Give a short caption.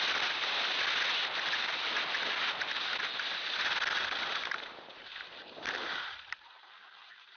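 Skis running fast down a packed snow slope: a dense rushing noise full of crackling scrapes from the ski edges and wind on the microphone, building louder as speed rises.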